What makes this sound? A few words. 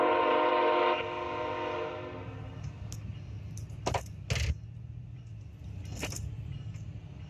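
train horn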